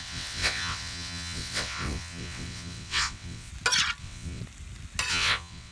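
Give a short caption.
Steel spoon scraping and stirring raw chicken pieces with onion on a large iron tawa, the meat sizzling as it starts to fry.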